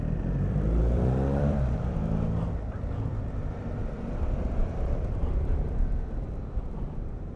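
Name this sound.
motorcycle engine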